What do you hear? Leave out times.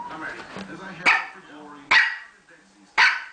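Bichon frise puppy giving sharp, high play barks, about nine in all, mostly in quick pairs, while crouched in a play bow inviting a game.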